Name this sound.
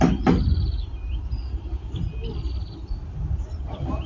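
clicks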